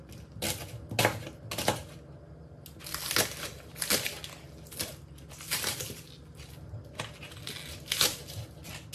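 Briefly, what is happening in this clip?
Chef's knife cutting onion and spring onions on a plastic cutting board: irregular knocks of the blade on the board, with short slicing and scraping strokes between them, over a faint steady room hum.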